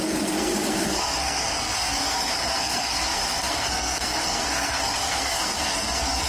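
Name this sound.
faucet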